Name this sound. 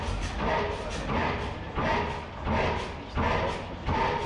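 gas engine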